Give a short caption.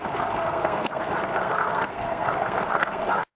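Stunt scooter wheels rolling fast over rough asphalt: a loud, steady rolling rumble with small ticks from the road surface.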